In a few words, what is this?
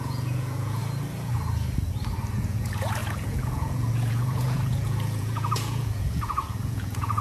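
animal calls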